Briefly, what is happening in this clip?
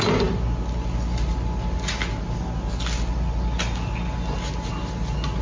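Green banana being peeled with a kitchen knife on a wooden cutting board.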